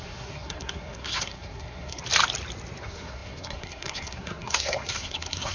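Water splashing and trickling as small fish thrash in a landing net held in shallow creek water and a hand reaches in among them. A few brief splashes, the loudest about two and a half seconds in, over a steady low rumble.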